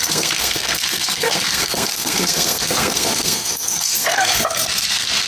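A dog whimpering in a few short, high whines, with a longer bending whine near the end, over a steady hiss.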